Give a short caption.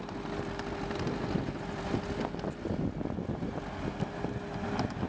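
Kubota V3307 3.3-litre four-cylinder diesel of a Bobcat T650 skid steer running, with wind buffeting the microphone.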